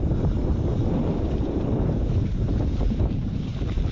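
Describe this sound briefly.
Heavy wind buffeting on the microphone while riding a vehicle, with a steady low rumble underneath.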